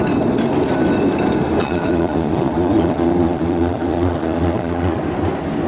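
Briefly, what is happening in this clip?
Double-decker Blackpool tram running along the street tracks, a steady rumble of wheels on rail with a few faint high squeals early on, easing off slightly as it draws away.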